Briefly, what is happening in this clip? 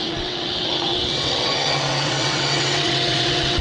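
SCM SC 1 Genius sliding-table circular saw running steadily while its blade, raised to about 6–7 mm, cuts a series of shallow grooving passes into wooden drawer panels, with the cutting noise rising on each of several passes. A few sharp knocks come from the workpiece being handled on the carriage.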